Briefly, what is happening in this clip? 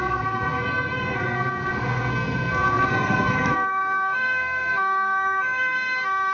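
Two-tone sirens of Dutch police cars on urgent response, stepping back and forth between a high and a low pitch, with a steady high tone under them.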